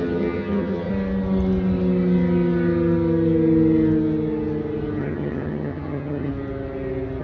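H.O.R. Super Sirex 15 dual-rotor civil defense siren sounding its two-note tritone chord, the whole chord sliding slowly down in pitch, over a steady low rumble.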